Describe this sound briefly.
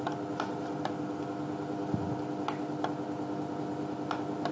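About nine sharp, irregularly spaced clicks from working the computer's controls, over a steady electrical hum with a constant low tone.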